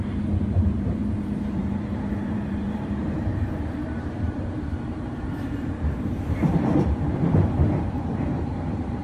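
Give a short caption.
Train running on rails, heard from on board.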